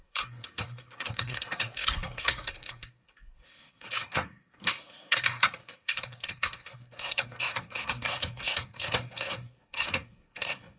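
Hand socket ratchet wrench clicking in repeated runs of rapid clicks, with brief pauses, as bolts are tightened down from finger tight.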